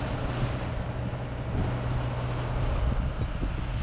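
Sailboat motoring through open sea: a steady engine drone under wind buffeting the microphone and water rushing past the hull. It cuts off abruptly at the end.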